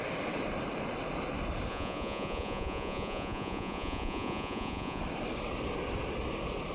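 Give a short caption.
Small backpacking canister stove lit.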